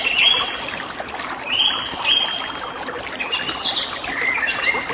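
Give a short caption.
A shallow stream running over rocks, a steady trickling rush, with birds singing repeated short chirping phrases over it.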